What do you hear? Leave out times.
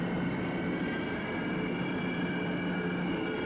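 Diesel-electric locomotive R117 of a Chu-Kuang express train running with a steady engine drone.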